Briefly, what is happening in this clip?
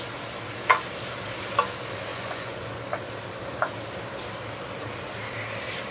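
Wooden spoon stirring chicken curry in a thick All-Clad pot, knocking against the pot in about ten irregular clacks.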